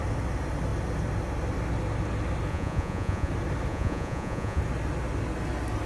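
Farm tractor engine running steadily, heard from inside the cab: an even low rumble with a steady hiss over it.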